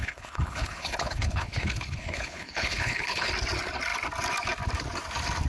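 Long wooden poles scraping and knocking as they are dragged over stony dirt, with crunching footsteps. The scraping gets denser and louder about two and a half seconds in.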